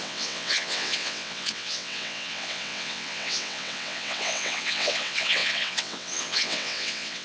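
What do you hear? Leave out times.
Water trickling and sloshing around a kayak, with scattered light clicks and knocks.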